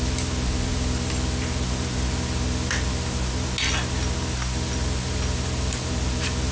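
Sharp metallic clicks and clacks of coax connectors and hardware being handled as a bulkhead connector is swapped out for a relay switch box, the loudest about halfway through and a few small ones near the end, over a steady low electrical hum.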